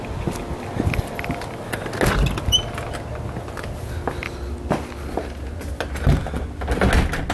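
Footsteps on concrete and a door being opened and closed, with scattered knocks and clunks; the loudest knock comes near the end.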